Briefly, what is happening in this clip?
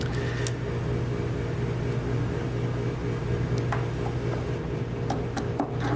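Small metal parts of a lathe carriage lock (an aluminium clamp block, a steel plate, a spring and bolts) clicking and clinking lightly as they are handled and fitted together by hand.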